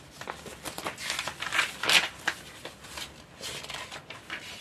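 Glossy pages of an Avon catalog being handled and turned: a run of paper rustles and crackles, loudest about one and a half seconds in.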